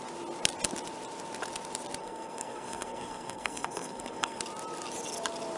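Irregular light clicks and taps of 10 mm copper microbore tube being wound by hand into a coil, its turns knocking against each other, with two sharper clicks about half a second in. A faint steady high whine sits underneath.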